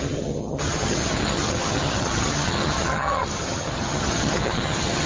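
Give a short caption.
Whitewater rapids rushing loudly around a kayak, heard close up from a camera on the paddler, with water and wind buffeting the microphone.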